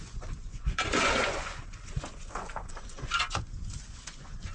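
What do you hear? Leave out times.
A metal shovel scraping and scooping through dirt and broken rubble on an earthen floor, in about four strokes.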